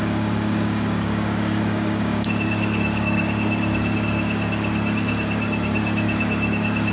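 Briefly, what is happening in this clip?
Forimi FMD-II 808 nm diode laser hair removal machine running with a steady low hum, and a rapid string of high beeps that keeps pace with the laser firing at its set pulse rate.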